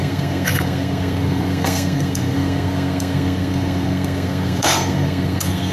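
A steel ladle knocks lightly a few times against the metal pot and the ceramic bowl as kadhi is served, the loudest knock about four and a half seconds in. A steady low hum runs underneath.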